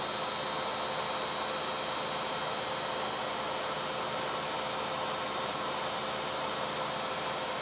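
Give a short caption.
Beko front-loading washing machine on its spin cycle, the drum and motor giving a loud, steady high whine at full spin speed.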